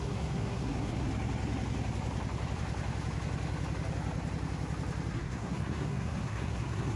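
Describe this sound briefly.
Engine powering a home-built bandsaw sawmill, running steadily at constant speed.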